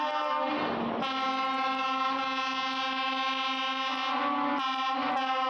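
Truck air horns sounding in long held blasts, several tones at once, as trucks drive past one after another. The horns break off briefly about a second in and change chord again near five seconds in.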